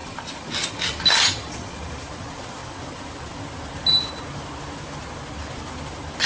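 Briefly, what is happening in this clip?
Hairdressing scissors snipping through wet hair, each cut a short, sharp metallic click.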